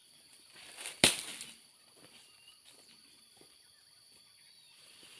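A cut oil palm frond thrown down onto a heap of fronds: one sharp crashing rustle about a second in, fading within half a second. Light rustles of steps through the undergrowth follow, over a steady high insect hum.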